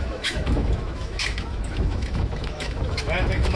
Fatih/Istanbul, Turkey - Wood Carrier
Man transporting wood on cart.Voices. Binaural recording, DPA mics.